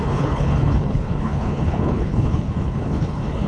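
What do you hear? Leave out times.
Honda motorcycle engine running steadily under way, heavily mixed with wind buffeting on the camera's microphone.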